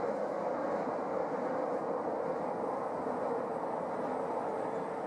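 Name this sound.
elevated train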